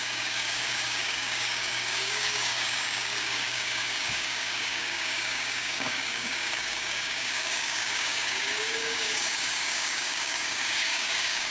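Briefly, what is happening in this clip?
Chunks of beef searing in a hot cast-iron skillet.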